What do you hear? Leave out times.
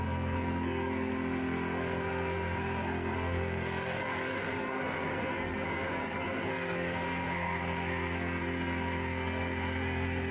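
CNC turn-mill machine running, its driven tool holder spinning an end mill against a workpiece held in the chuck: a steady machine hum with several steady tones.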